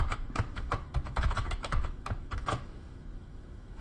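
Typing on a computer keyboard: a quick, irregular run of keystrokes that stops a little before the end.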